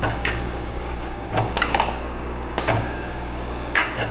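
TomTec Quadra 4 SPE liquid handler's pipetting head shucking (ejecting) a full rack of disposable pipette tips into the tip rack below: a series of sharp clacks and rattles, which the technician believes are driven by air pressure. A steady low hum from the unit runs underneath.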